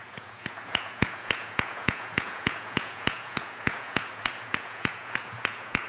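Audience applauding, with one person's claps close to the microphone standing out sharply and evenly, about three a second.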